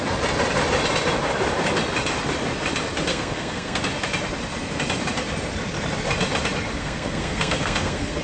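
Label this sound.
freight train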